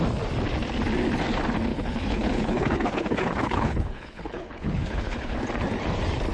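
Wind buffeting the microphone over the rumble and rattle of a mountain bike riding a trail, with a short lull about three and a half seconds in.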